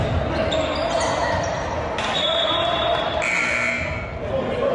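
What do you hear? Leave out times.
Basketball dribbled on a hardwood gym floor, with repeated bounces echoing in a large gymnasium under a steady background of players' and spectators' voices.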